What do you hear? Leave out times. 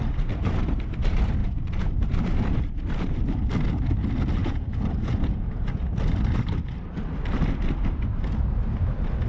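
Wind rushing over the microphone of a camera on a moving bicycle, mixed with road traffic, with many irregular short knocks.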